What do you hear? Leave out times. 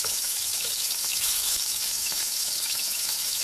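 Besan-battered batata vadas deep-frying in hot oil in a kadai.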